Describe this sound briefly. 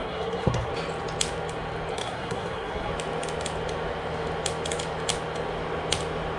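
Mustard seeds starting to pop in hot coconut oil in a frying pan.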